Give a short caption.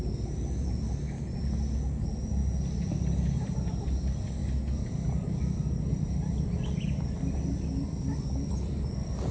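Outdoor ambience of insects trilling steadily.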